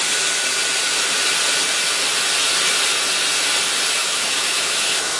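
Steady hiss of a Bridgeport Torq-Cut TC4G CNC mill running while its tool carousel turns to find its home position. The upper part of the hiss drops slightly near the end.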